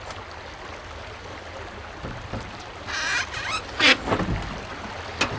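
Soft rustling and a few light knocks and clicks from a person moving about on bedding and gear inside a pickup's camper shell. They start about halfway through, over a low steady background.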